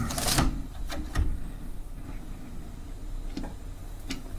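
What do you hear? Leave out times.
A 5.25-inch floppy disk being slid out of a Kaypro 1's disk drive.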